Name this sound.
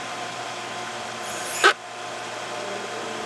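cordless drill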